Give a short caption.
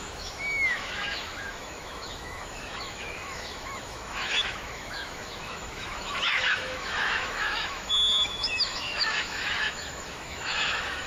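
Several birds chirping and squawking.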